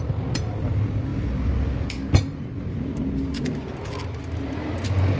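A hammer and hand tools tapping and clinking on a Toyota Vios alternator's aluminium housing as it is taken apart, with a sharp knock about two seconds in. A steady low hum runs underneath.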